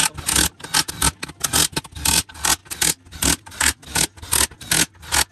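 Cordless DeWalt impact wrench running down the housing bolts on a Jatco JF011E CVT case during reassembly, in short repeated trigger bursts about three a second.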